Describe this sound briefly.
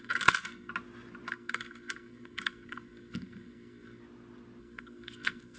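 Sharp clicks and light metallic taps from an LGA 1151 CPU socket's steel retention lever and load plate being unlatched and swung open by hand.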